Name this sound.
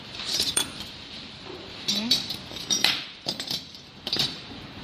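metal parts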